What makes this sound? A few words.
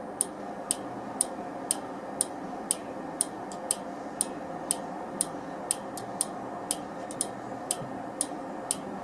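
clock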